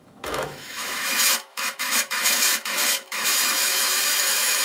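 Otto electric countertop blender running, grinding garlic, pickled garlic, fermented bean curd and sesame in liquid into a smooth sauce. It starts after a brief silence, cuts in and out a few times, then runs steadily.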